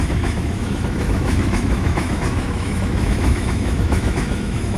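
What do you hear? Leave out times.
Freight train's tarpaulin-covered wagons rolling past close by on the rails: a steady, loud rolling noise of wheels on track.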